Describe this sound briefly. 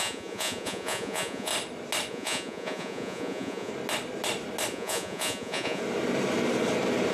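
Steady rushing of a gas forge's burner.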